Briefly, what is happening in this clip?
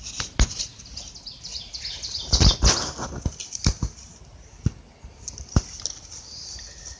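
Stiff paintbrush scrubbing grit and rock dust out of a fluorite pocket: bursts of quick, gritty scratching strokes of bristles on rock.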